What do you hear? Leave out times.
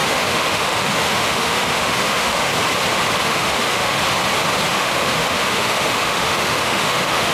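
Lake water pouring over a broad, shallow rocky overflow as whitewater: a steady, even rush.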